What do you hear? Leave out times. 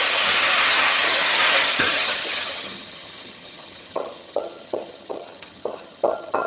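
Stir-fry sizzling steadily in a hot wok.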